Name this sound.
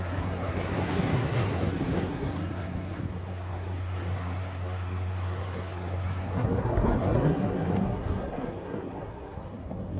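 wind and surf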